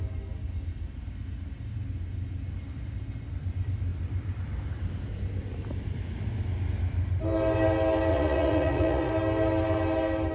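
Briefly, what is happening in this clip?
A freight locomotive's air horn sounding for a grade crossing as the train approaches.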